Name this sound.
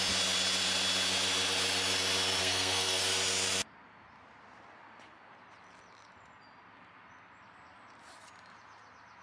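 polisher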